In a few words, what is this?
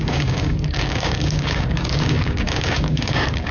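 plastic bag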